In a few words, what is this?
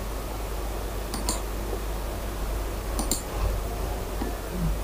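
computer mouse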